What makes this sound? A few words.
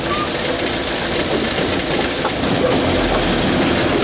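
car engine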